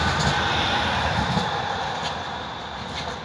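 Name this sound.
tram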